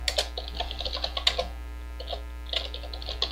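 Typing on a computer keyboard: two quick runs of keystrokes with a short pause between them, faint.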